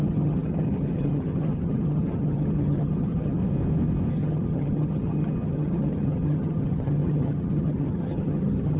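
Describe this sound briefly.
Cabin sound of an Airbus A320-216 taxiing, heard from a seat over the wing: its CFM56 engines and airflow make a steady rumble, with a thin, steady whine on top.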